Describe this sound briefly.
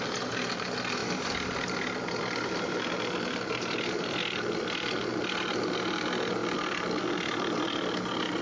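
N-scale model Shay locomotive running slowly along the track, pulling a pulpwood car. Its small electric motor whirs steadily, with a light clicking rattle from the wheels and gearing on the rails.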